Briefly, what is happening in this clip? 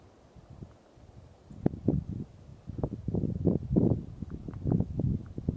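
Footsteps on a dirt trail, walking downhill.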